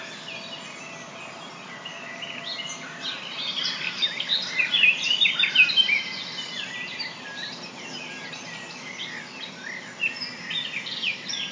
Romsée, Belgium - WLD-2020-Fond du Loup
13 minutes from 5:15 (UTC+2) of dawn chorus. The Fond du Loup is a wooded area on a small stream tributary of the Vesdre river in Chaudfontaine, Belgium. Recorded on a Sony PCM-A10 with a pair of LOM Usi microphones (Primo LM-172).
Road and railroad traffic in the background. Noise of cargo aircrafts taking off Liège (LGG) at 8.3 NM left out.
18 July 2020, 05:15